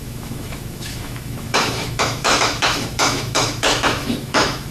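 Chalk writing on a blackboard: a run of about nine sharp taps, roughly three a second, starting about one and a half seconds in and stopping shortly before the end.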